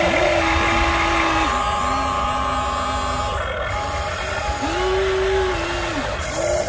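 Electric motors of radio-controlled model excavators, including a Huina 1593, whining as the boom, arm and bucket move. The whine starts and stops several times, sliding in pitch at each start and stop, over a steady higher hum.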